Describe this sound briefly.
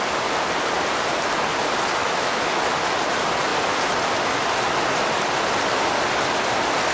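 Steady rain falling on a roof, heard from inside the attic under it: an even patter-hiss with no single drops standing out.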